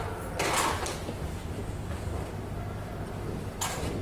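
A few brief rustling and knocking handling sounds from a hairdresser's tools and products, the loudest just under a second in and another near the end, over a steady low hum.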